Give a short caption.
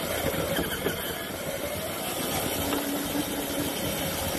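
Traxxas TRX-4 RC crawler driving: its electric motor and metal gearbox whine, the pitch rising and falling with the throttle, over a dense crackle and hiss as the truck moves over rough ground.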